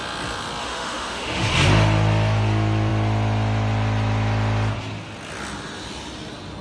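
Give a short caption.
Concrete block making machine at work: irregular metal clanks and knocks from the steel frame and pallets.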